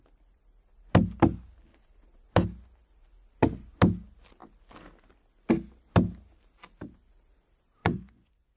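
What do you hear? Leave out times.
Two adzes chopping into a tree in turn: about thirty solid wooden blows, often in quick pairs, each with a short ring, over a very clean, quiet background.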